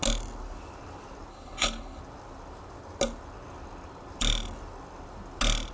Sound effects > Objects / House appliances
Credit card twangs.